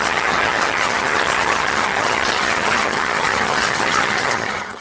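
Audience applauding: many hands clapping in a steady, dense wash that fades out near the end.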